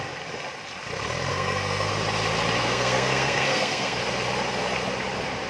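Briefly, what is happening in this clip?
JCB backhoe loader's diesel engine working under load as the front bucket pushes earth and rock.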